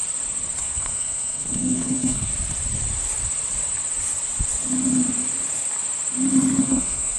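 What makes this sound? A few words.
bison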